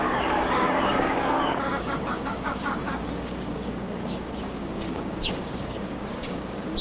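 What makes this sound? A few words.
poultry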